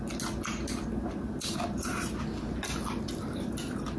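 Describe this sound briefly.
Close-miked chewing of jjajangmyeon (black bean noodles): a continuous run of small mouth clicks.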